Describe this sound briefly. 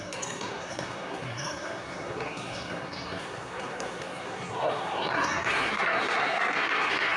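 Table tennis balls clicking off bats and tables at many tables in play, over a murmur of voices in a large hall.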